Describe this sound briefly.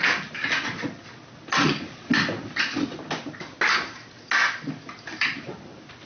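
Kittens jumping, landing and scampering on a hardwood floor: irregular sharp thuds and taps.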